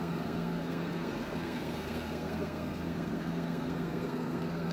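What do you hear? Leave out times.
John Deere 445 garden tractor running with its 60-inch mower deck engaged, cutting wet grass. A steady engine drone.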